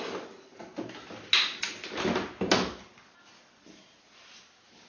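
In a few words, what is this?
water tap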